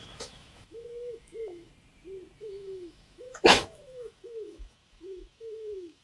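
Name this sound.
pigeon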